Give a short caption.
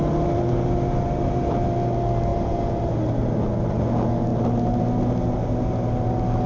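Sport bike engine running under way, heard from the moving motorcycle.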